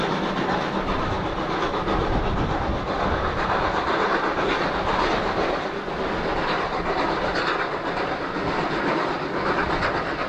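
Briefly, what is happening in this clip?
Ex-Queensland Railways steam locomotive 218A and its carriages running along the line: a steady, continuous train noise with no break.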